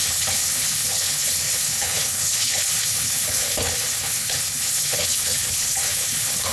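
Wooden spatula stirring and scraping chicken and carrot strips with pesto in a coated wok, with frequent light knocks against the pan over a steady sizzle of frying. The sharpest knock comes about three and a half seconds in.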